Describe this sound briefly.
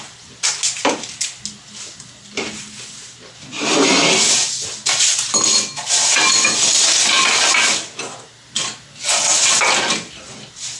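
Baked chickpea crackers sliding off a baking sheet and clattering into a bowl in two bouts of rattling. Lighter clicks follow as they are settled in the bowl by hand.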